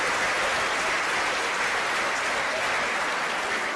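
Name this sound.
applause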